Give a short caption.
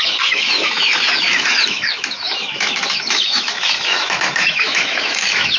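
A flock of hens and young chicks, the chicks peeping busily without pause and the hens clucking.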